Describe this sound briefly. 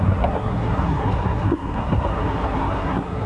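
Distant aerial fireworks display.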